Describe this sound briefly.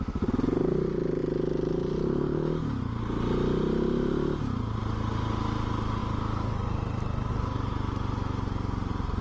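Husqvarna 701 Supermoto's single-cylinder engine under hard acceleration.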